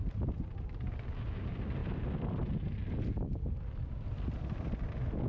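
Wind buffeting a helmet-mounted camera's microphone on a fast mountain-bike descent over a dirt trail, a loud steady rumble with scattered knocks and rattles from the bike and tyres over bumps.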